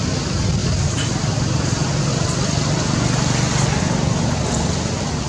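A steady low rumble under a background hiss, like distant motor traffic, swelling a little in the middle and easing near the end.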